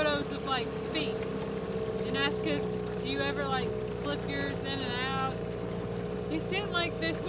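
Outboard motor of a small aluminium jon boat running steadily under way, a constant drone that holds one pitch.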